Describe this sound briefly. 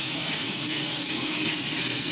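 Large aluminium cooking pot on a gas-cylinder burner: a steady hiss of cooking over the flame.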